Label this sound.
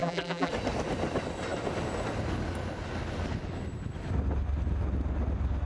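train horn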